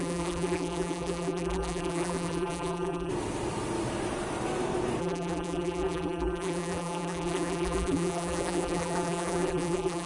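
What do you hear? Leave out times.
CNC vertical milling machine running.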